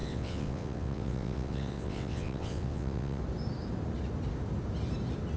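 Outdoor ambience: a steady low background rush with small birds chirping now and then.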